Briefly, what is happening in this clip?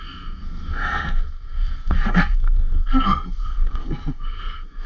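Heavy, repeated breaths and strained grunts of effort from a rider wrestling a fallen enduro motorcycle up a steep dirt slope, with scraping as the bike is dragged.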